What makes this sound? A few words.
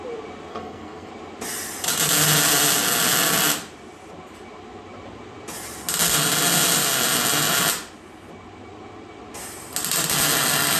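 welder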